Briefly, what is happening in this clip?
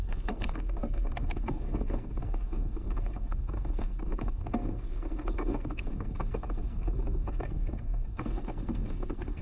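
Mountain bike riding over a bumpy dirt trail: a steady rumble of wind and rolling tyres on the microphone, with frequent rattles and knocks from the bike jolting over the ground.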